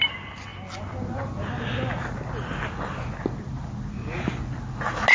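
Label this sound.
baseball bat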